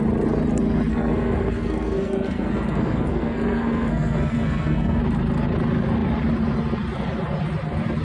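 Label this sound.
traffic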